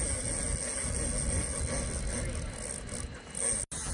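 Fishing boat's engines running with a steady low rumble, broken by a brief cut-out near the end.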